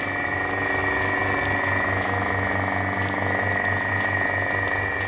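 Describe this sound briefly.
Workshop vacuum pump running steadily, drawing down a vacuum bag over a composite layup, with a constant high tone and a low pulsing beat.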